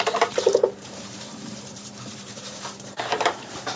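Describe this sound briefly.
Wet hands rubbing and squelching shampoo lather into a West Highland white terrier's soaked coat.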